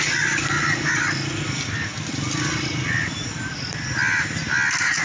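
Crows cawing repeatedly in short calls over a steady low hum, with one sharp click about three and a half seconds in.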